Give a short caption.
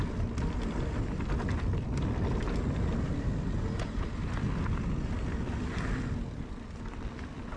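Mountain bike ridden along a dirt trail: a steady rumble of wind on the microphone and tyre noise, broken by frequent clicks and knocks as the bike rattles over rough ground.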